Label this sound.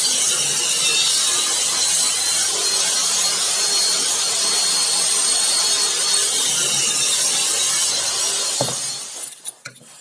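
power drill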